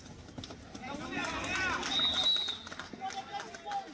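Men's voices shouting on a kabaddi court, rising to their loudest in the middle seconds. A short, high steady tone sounds at the loudest point.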